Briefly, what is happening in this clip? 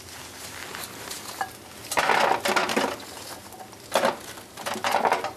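Kitchen clatter as sliced carrots are tipped from a glass bowl and spread into a disposable aluminium foil baking pan. Scattered knocks and clinks of the bowl, spoon and pan come in short clusters.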